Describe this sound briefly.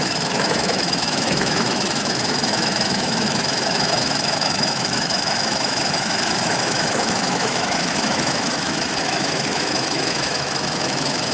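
Aster Gauge 1 live-steam GWR pannier tank locomotive running with its coaches: a steady hiss of steam with the running noise of the wheels on the track.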